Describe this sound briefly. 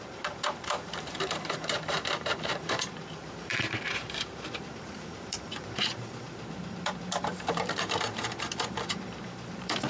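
Scattered sharp clicks and taps of hands handling a plastic set-top box that won't power on, from its buttons, switch and case being pressed and set down, with softer rustling and scraping between them.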